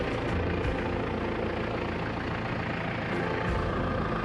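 John Deere tractor's diesel engine running steadily as the tractor drives along.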